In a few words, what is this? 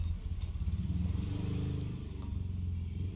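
vehicle engine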